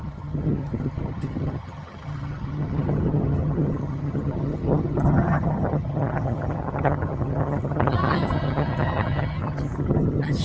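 Wind buffeting the microphone in gusts, growing stronger about three seconds in. Near the end, one drawn-out high call with many overtones sounds for about a second and a half.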